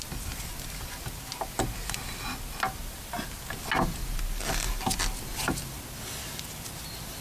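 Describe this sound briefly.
Clicks and light metallic clinks of a powder-coated brake caliper being handled and fitted onto its carrier over a new brake disc.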